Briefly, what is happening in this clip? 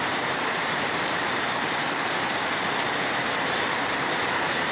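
Steady loud noise of a heavy truck running.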